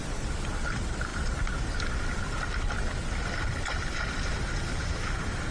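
A fishing net and its plastic floats being handled by hand in a small boat: scattered light clicks and ticks, a few together about three and a half seconds in, over a steady low rumble.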